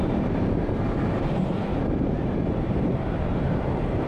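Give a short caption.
Yamaha R15 V4's single-cylinder engine running hard at road speed under heavy wind rush.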